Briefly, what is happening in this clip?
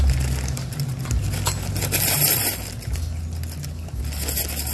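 Rustling and crinkling handling sounds from work on a steel T-post trellis.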